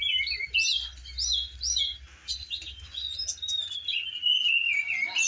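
Oriental magpie-robins (kacer) singing in contest cages: a continuous, rapid run of varied whistled and chattering notes, many of them sliding down in pitch.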